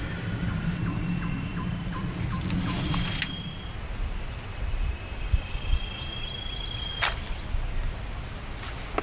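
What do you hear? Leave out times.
Steady high-pitched drone of insects.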